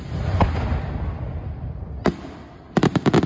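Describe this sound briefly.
Aerial firework shells bursting.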